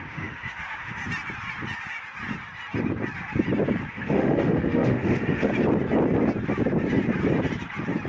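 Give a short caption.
A large flock of greylag geese honking together in a dense, unbroken chorus of many overlapping calls.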